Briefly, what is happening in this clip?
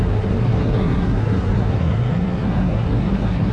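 Heavy rain falling: a loud, steady, unbroken rush with a deep low rumble underneath.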